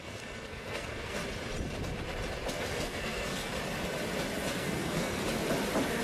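ER2T DC electric multiple unit approaching and passing close by, growing louder, its wheels clicking over the rail joints. A steady hum joins near the end as the cars go by.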